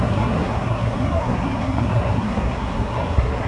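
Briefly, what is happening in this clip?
Steady low mechanical hum and rumble.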